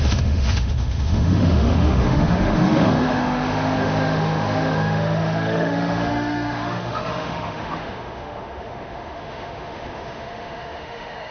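Car burnout: the engine revs up and is held at high revs while the rear tyres spin and squeal, then the sound fades away.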